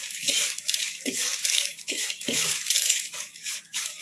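Crisp deep-fried chana dal rattling and rustling as it is tossed and mixed by hand with spice powders on a plate, a steady crackle of many small dry grains knocking together and against the plate.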